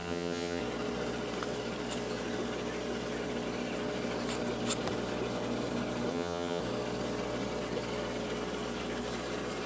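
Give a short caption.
Aquarium pump and filter running: a steady rush of moving water over a constant mechanical hum.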